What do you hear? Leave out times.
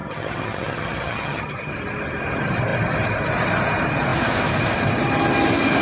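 Train approaching head-on behind diesel locomotives, its rumble growing steadily louder as it nears.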